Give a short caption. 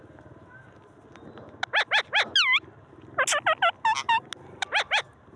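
Indian ringneck (rose-ringed) parakeets calling: short, sharp, swooping squawks in three quick bunches.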